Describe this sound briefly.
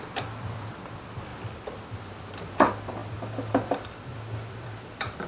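Hand ratchet clicking as a bolt is turned: a few scattered clicks.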